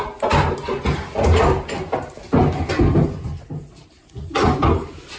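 Household knocks and clattering in several short runs, with brief pauses between them.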